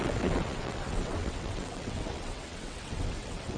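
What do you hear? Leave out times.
Steady heavy rain with thunder.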